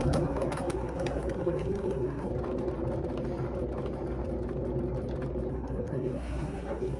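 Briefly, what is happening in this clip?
Paint spinner turning a wet painted canvas.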